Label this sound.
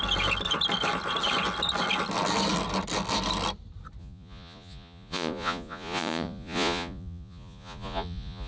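hand drill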